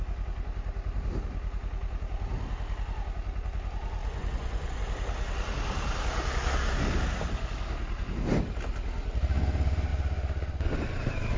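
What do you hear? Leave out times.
Motorcycle engines running, with a steady pulsing low note.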